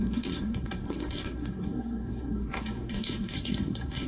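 Handling of aerosol spray paint cans: scattered light clicks and rattles, with one sharper click a little past halfway.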